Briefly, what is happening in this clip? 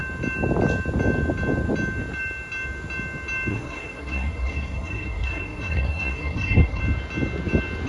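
Amtrak passenger train led by a GE P42DC diesel locomotive approaching and passing at speed.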